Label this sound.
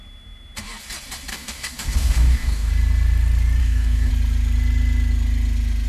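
truck engine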